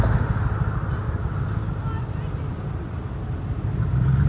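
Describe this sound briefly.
Motor vehicles in a parking lot.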